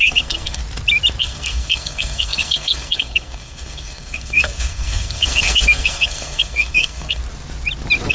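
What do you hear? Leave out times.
A brood of young chicks peeping: many short, high cheeps in irregular clusters, over a faint steady low hum.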